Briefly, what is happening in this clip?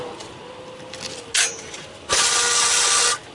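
Welder laying short welds on 2x2 square steel tubing.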